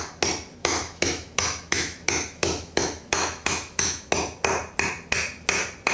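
Wooden rolling pin pounding a zip-lock bag of hard peppermint candies against a granite countertop to crush them. The hard strikes come in a steady rhythm of about three a second.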